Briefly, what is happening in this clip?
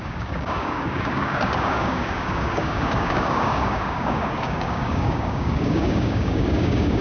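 Road traffic passing close by on a bridge, mixed with an Osaka Metro Midosuji Line train running on the tracks alongside, with wind on the microphone.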